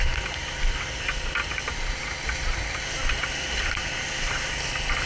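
Wind rumbling on the microphone outdoors, with rustling and a few sharp clicks from walking over wet grass while carrying a casualty.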